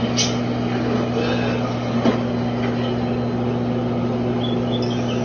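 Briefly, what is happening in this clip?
Microwave oven running with Vaseline heating inside: a steady low hum, with three faint clicks spread through it.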